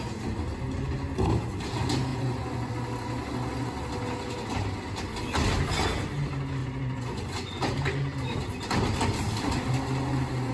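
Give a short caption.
Peterbilt 520 automated side-loader garbage truck's engine running and revving up and down in slow swells as the hydraulic arm works, with sharp clanks and bangs several times from the arm and the recycling carts.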